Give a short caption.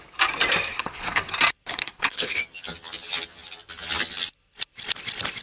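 Rattling metal coat hangers fed through the u-he Uhbik-G granular pitch-shifter, turned into grainy, glitchy metallic textures. The character changes as presets are switched.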